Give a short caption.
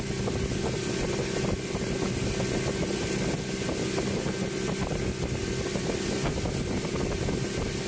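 Passenger speedboat engine running steadily at cruising speed, heard from inside the covered cabin, with wind rushing past the microphone.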